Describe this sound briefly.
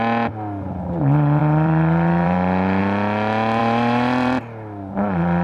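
Nissan Skyline GT-R R32's twin-turbo RB26 inline-six with a 3-inch straight-pipe exhaust, heard from inside the cabin, pulling through the gears.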